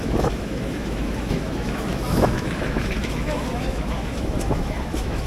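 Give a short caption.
Steady low rumble of a moored car ferry's engine running at the pier, mixed with wind buffeting the microphone.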